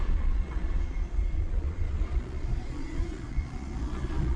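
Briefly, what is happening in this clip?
5-ton electric forklift at work, heard from the cab: a steady low rumble as it drives.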